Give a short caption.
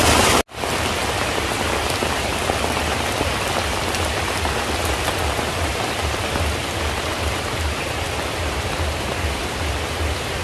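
Rain falling steadily, an even hiss.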